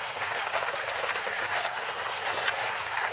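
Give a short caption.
Steady running-water noise like a trickling stream, an even splashing hiss dense with fine crackles that never pauses or changes.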